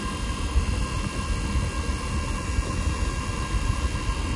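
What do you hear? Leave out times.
Smiths heater blower fan motor, wired straight to a battery on a bench test, running steadily at full speed with a whir of motor and rushing air and only slight vibration.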